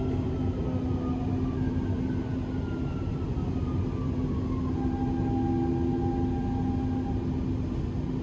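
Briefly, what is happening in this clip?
Dubai Metro train heard from inside the carriage as it comes into a station: a steady running rumble under repeated falling electric whines from the drive as it slows.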